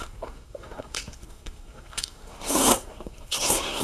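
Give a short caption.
A person eating ramen close to a clip-on microphone: mouth-noisy chewing and biting, with a scattering of louder short slurps and bites through it.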